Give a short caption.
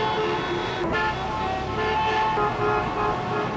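Road traffic with vehicle horns sounding.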